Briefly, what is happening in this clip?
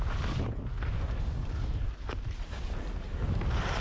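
Wind buffeting the microphone of a skier's camera during a downhill run, a steady low rumble, with skis hissing and scraping across packed snow in the turns.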